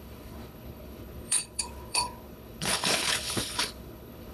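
Ceramic bowls clinking together twice, about half a second apart, each with a short ring, then about a second of scraping as a bowl is moved and lifted off the stone countertop.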